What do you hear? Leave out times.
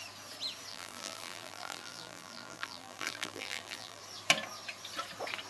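Small birds chirping and chickens clucking over a quiet outdoor background.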